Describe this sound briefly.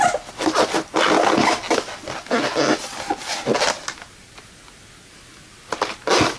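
A cardboard knife-set box being handled and unwrapped: plastic shrink wrap crinkling and tearing, with cardboard rubbing, tapping and flaps being opened, in irregular bursts with a couple of brief pauses.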